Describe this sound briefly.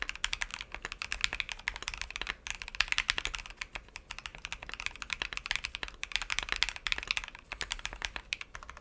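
Continuous typing on a custom 65% mechanical keyboard: a Tofu65 case with lubed and filmed JWK Alpaca linear switches and NP PBT keycaps. Rapid, even keystroke clacks with a couple of brief pauses.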